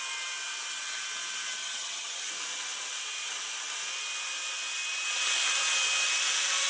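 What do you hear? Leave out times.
Echo 58-volt battery chainsaw spinning up with a rising whine and cutting through a log, its electric motor and chain running steadily with louder stretches under load.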